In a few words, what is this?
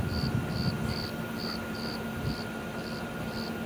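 cricket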